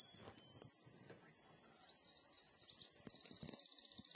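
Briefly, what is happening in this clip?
Steady, high-pitched drone of an insect chorus.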